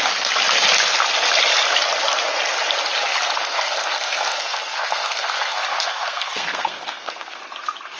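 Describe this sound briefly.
Boiled noodles and their hot cooking water poured from a wok into a perforated metal steamer tray, the water splashing and draining through the holes. It starts suddenly and slowly dies down to a trickle.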